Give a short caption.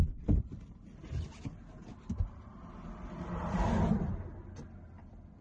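Two sharp knocks of a phone being handled inside a car.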